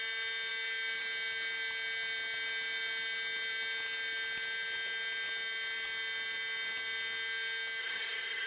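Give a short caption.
Steady electric motor whine with many high overtones, holding one pitch and level with no break.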